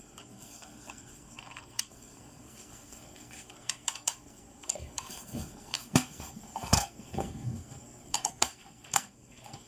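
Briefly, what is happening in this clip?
Irregular sharp plastic clicks and taps, some in quick runs, from a hippo dentist toy game as its plastic teeth and jaw are poked and pressed with a thin plastic stick.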